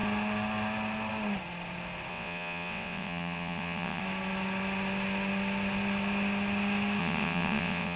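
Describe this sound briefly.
Onboard sound of a 1991 Kookaburra Formula Ford 1600's Ford Kent four-cylinder engine at racing speed.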